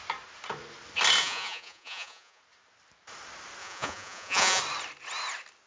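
Cordless power tool with a socket on an extension spinning out the two 17 mm brake caliper bracket bolts. It comes in two bursts about three seconds apart, each with a whine that rises and falls away.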